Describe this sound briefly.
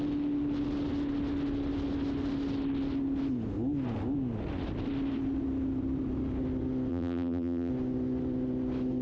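Kawasaki Z800's inline-four engine running as the bike is ridden, a steady tone whose pitch sinks slowly.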